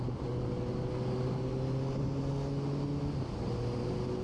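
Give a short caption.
Motorcycle engine running steadily under way.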